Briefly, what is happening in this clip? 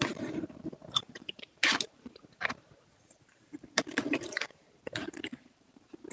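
A person chewing food close to the microphone: faint chewing sounds in short irregular spells, with a few sharp clicks.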